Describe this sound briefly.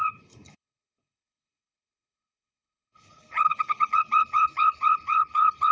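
Female zebra dove (perkutut) in breeding condition calling a male.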